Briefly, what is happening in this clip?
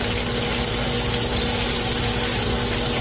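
Steak sizzling steadily in a foil-covered pan on a gas burner, a constant hiss over a low, even hum.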